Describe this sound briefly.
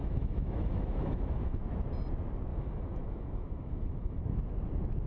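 Steady wind rushing over the microphone of a paraglider in flight.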